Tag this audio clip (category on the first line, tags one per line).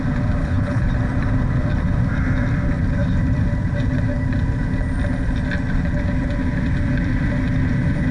Soundscapes > Nature
weather-data
Dendrophone
natural-soundscape
data-to-sound
sound-installation
soundscape
artistic-intervention
raspberry-pi
field-recording
modified-soundscape
nature
alice-holt-forest
phenological-recording